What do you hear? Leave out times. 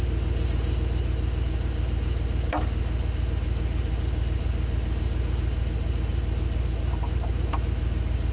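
Pickup truck engine idling steadily, with a few scattered sharp knocks and clicks from gear being loaded at the back of the truck.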